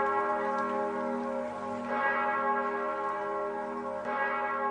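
Church bells ringing, with new strokes about every two seconds over long, overlapping ringing tones.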